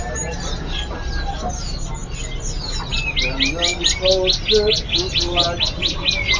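Caged songbirds chirping. About halfway through, one bird breaks into a fast, even run of high repeated notes, about five a second, that lasts nearly four seconds.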